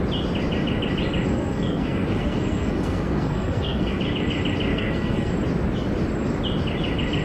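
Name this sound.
bird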